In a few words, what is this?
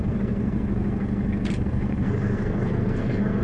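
engine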